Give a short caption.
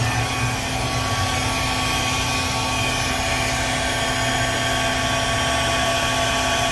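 Handheld hair dryer running on its low setting, a steady motor whine over the rush of air.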